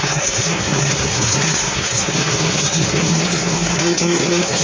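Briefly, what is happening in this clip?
Heavy rain pouring down.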